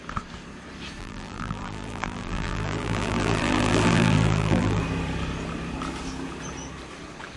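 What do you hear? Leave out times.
A motor vehicle drives past.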